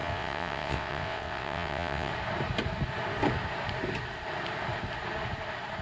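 Steady cabin hum and hiss inside a Toyota Prius standing still in Drive, with a few light clicks.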